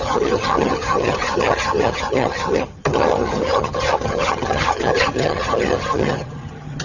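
A spoon scraping and rasping round a pot while it stirs thick, sticky tamarind paste. The paste is being cooked down with sugar until it thickens to a syrup stage. The scraping breaks off briefly about two and a half seconds in and grows quieter near the end.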